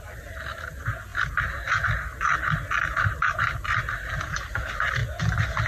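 Paper rustling and scraping as the pages of a spiral-bound sketchbook are handled and leafed through: faint, irregular crackles and soft clicks, busiest in the middle stretch.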